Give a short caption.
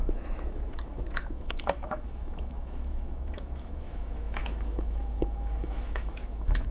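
Close-up eating of a crab: shell cracking and being pulled apart by hand, with biting and chewing of the meat, heard as an irregular string of short crunches and clicks over a steady low hum.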